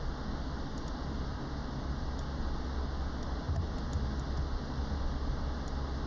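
A few faint, sharp computer mouse clicks over a low, steady room hum, with a small cluster of clicks near the middle.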